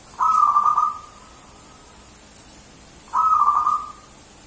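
Zebra dove (perkutut) cooing: two short coo phrases of less than a second each, about three seconds apart.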